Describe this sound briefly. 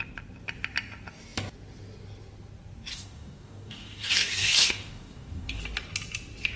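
Small metal clicks and scrapes from the rusty metal parts of an old dagger and its scabbard being handled on a workbench.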